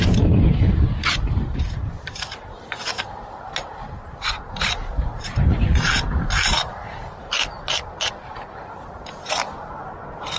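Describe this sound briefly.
Metal brick jointer scraping along fresh mortar joints in many short, irregular strokes, tucking in and neatening the pointing.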